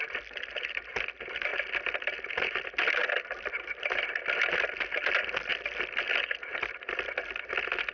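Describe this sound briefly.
Mountain bike rattling over a rough, wet, stony trail at downhill speed, picked up by a camera on the bike or rider: a steady rush of tyre and riding noise with constant clattering and many short knocks from bumps.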